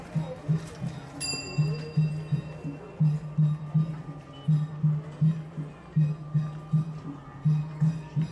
Soundscapes > Urban
Loud India (Baby don't cry)
Sound recorded in India where I explore the loudness produced by human activity, machines and environments in relation with society, religion and traditional culture.